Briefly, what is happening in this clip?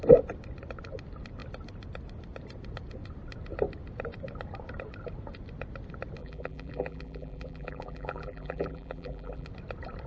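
Underwater reef ambience heard through a camera underwater: a dense, steady crackle of tiny clicks, with occasional muffled thumps.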